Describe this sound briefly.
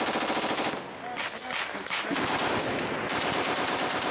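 Machine guns firing long, rapid bursts of automatic fire, one run after another with short breaks.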